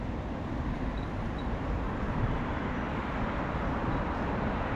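Steady city street traffic noise, a low rumble of passing vehicles.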